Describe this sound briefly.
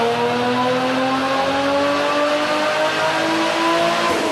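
Nissan Skyline R34 GTT's turbocharged RB25DET straight-six, fitted with a screamer pipe, revving on a chassis dyno.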